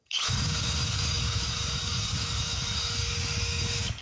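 Flex PD 2G 18.0-EC HD 18 V brushless cordless drill running unloaded in first gear without turbo, at about 565 rpm, with a contact tachometer pressed to the spinning bit. It starts a moment in and runs at a steady pitch, with a constant whine, until it cuts off at the end.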